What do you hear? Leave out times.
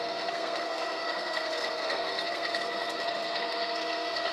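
Wheeler-Rex 6590 six-inch pipe threading machine running steadily under its gear drive and condenser motor, giving an even mechanical hum with a few steady tones.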